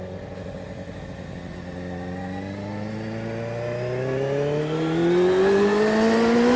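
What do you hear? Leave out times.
Suzuki GSX-R600 SRAD inline-four engine accelerating hard in one long pull, its pitch rising steadily as it gets louder.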